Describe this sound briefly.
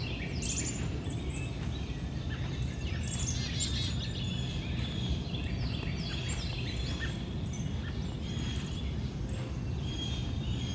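Songbird singing.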